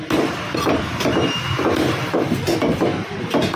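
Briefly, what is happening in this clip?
Heavy meat cleaver chopping goat meat into small pieces on a wooden log chopping block.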